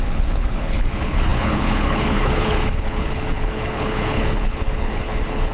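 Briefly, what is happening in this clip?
Heavy military truck diesel engines running with a steady low rumble.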